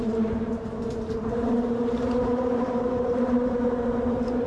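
A steady engine drone: an even, unchanging hum over a low rumble.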